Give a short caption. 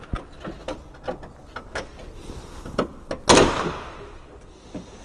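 Suzuki Jimny JB74's plastic front grille being pulled off the body.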